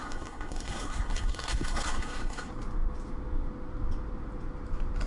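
Baseball trading cards being handled and flipped through by hand, with crinkling packaging and a few sharp card snaps, busiest in the first two seconds and again near the end.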